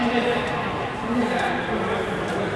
in front of the Kaohsiung Arena Square, Campaign sound, Sony ECM-MS907, Sony Hi-MD MZ-RH1
高雄市 (Kaohsiung City), 中華民國, 25 February